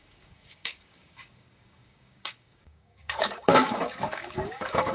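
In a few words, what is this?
vegetable cutting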